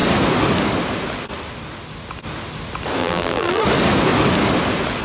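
Surf washing on the beach, rising and falling in two swells, with a brief cry about four seconds in.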